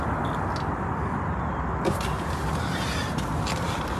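Steady outdoor background noise with a few faint clicks.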